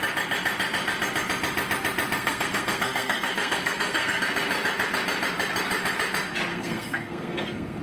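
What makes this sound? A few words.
hydraulic breaker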